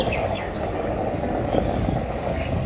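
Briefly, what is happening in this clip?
Box truck's diesel engine running as it drives, a steady rumble.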